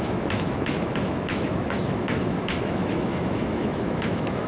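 Chalk writing on a chalkboard: a string of short taps and scratches as letters are drawn.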